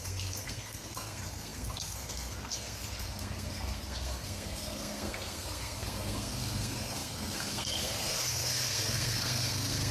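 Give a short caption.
Rain falling on floodwater: a steady hiss of drops with scattered individual drips.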